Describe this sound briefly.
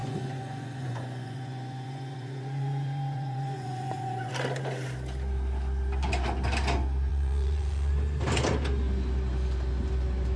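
Komatsu PC200 crawler excavator's diesel engine running steadily under load while it works, with occasional sharp knocks and clanks.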